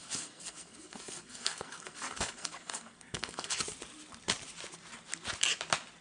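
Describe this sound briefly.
Packaging crinkling and rustling as it is handled and unwrapped by hand: irregular short crackles and small taps.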